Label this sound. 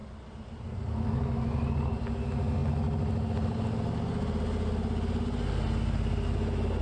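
SUV engine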